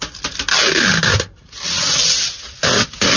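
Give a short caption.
Black tint film being peeled off a car's side window glass.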